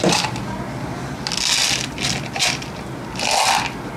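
Close handling noises of hands, clothing and a small plastic jar: short bursts of rustling and scraping, with a sharp click about two and a half seconds in.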